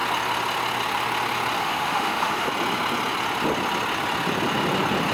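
International DT466E 7.6-litre inline-six diesel in a school bus idling steadily.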